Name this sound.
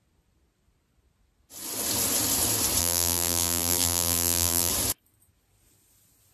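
shower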